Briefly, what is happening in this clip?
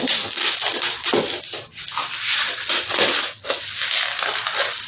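Plastic bubble wrap crinkling and crackling in irregular bursts as it is pulled off a small cardboard box and crumpled by hand.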